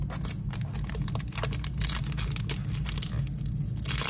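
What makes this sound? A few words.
card pack wrapper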